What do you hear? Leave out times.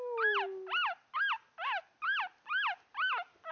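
Yorkshire terrier puppy crying.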